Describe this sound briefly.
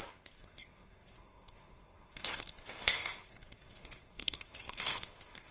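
Plastic packaging crinkling and rustling in short, irregular bursts as parts are handled: a small plastic bag of hardware and plastic film wrapped around a metal pipe.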